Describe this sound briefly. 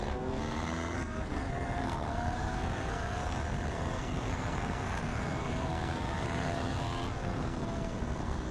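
Inline-four naked motorcycle engine under hard acceleration.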